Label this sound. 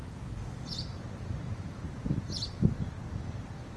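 bird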